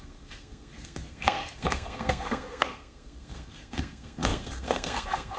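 A large kitchen knife chopping a whole pink salmon into steaks: the blade goes through the fish and knocks on a wooden cutting board several times at an irregular pace.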